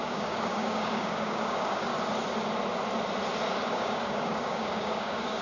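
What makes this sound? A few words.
engine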